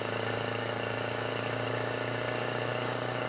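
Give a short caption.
A few thumps.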